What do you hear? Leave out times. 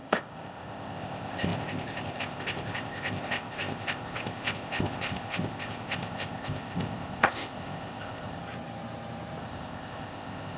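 Kitchen knife chopping ginger finely on a wooden cutting board: a quick, even run of light taps of the blade on the board.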